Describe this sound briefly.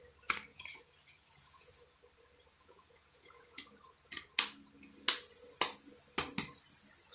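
Plastic Blu-ray cases being handled: sharp plastic clicks and clacks as a case is snapped shut and cases are picked up and set down.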